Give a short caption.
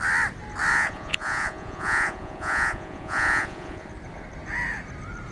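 Crows cawing over and over, short repeated calls. An approaching locomotive's air horn sounds three long steady multi-note blasts under them.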